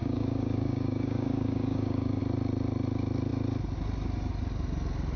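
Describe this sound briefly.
Yamaha YFZ450's single-cylinder four-stroke engine running hard under throttle while riding.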